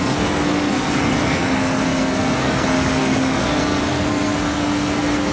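Deschutes River whitewater rapid rushing: a loud, steady, even wash of churning water.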